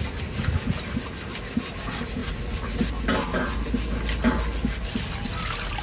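Leafy vegetables, stems and flower clusters rustling and tapping as they are handled and dropped into a plastic basket, with many small irregular crackles and clicks.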